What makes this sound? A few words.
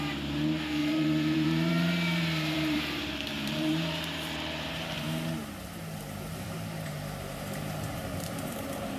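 car engine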